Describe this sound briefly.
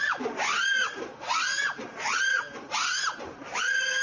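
FPV drone's brushless motors and propellers whining in flight.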